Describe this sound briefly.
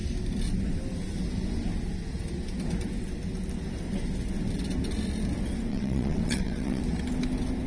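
JR West 221 series electric train heard from inside the carriage, pulling away from a station: a heavy rumble of wheels on rail under a motor-and-gear whine that climbs steadily in pitch as the train gathers speed.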